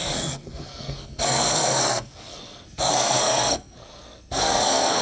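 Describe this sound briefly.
A man blowing hard through a sports-drink bottle's plastic pull-top spout to inflate a rubber balloon: five forceful breaths.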